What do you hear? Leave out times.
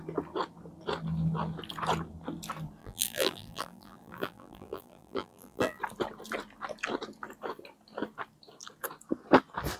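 Close-miked mouth sounds of people eating brioche-bun sandwiches filled with ham, egg, cheese and salad: wet chewing, lip smacks and crisp bites in many short, irregular clicks.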